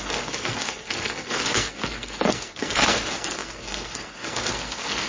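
Plastic poly mailer bag crinkling and rustling as it is handled and opened, with a couple of louder crackles about one and a half and two and a half seconds in.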